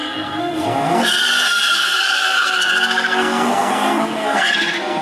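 Drag-racing car launching off the line: the engine revs up about a second in, then runs at full throttle with the tyres squealing for grip on a slick track as it pulls away.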